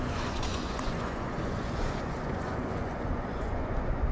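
Wind buffeting the camera microphone: a steady rush with a heavy low rumble, and a faint steady hum underneath through the first part.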